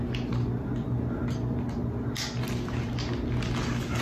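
Hands handling plastic wrapping and foam packing in a cardboard box: light rustling with scattered small clicks, one sharper click a little over two seconds in, over a faint steady low hum.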